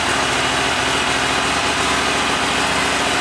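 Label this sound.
motorcycle engine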